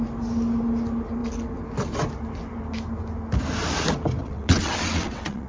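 Styrofoam packing and cardboard scraping and rustling as a boxed trolling motor is handled, with two louder scrapes about three and a half and four and a half seconds in.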